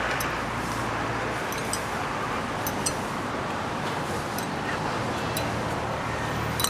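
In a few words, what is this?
traffic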